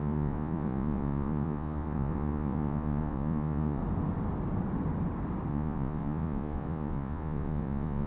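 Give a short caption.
Steady road noise of a car driving along a highway: a low tyre and engine rumble with wind, even throughout.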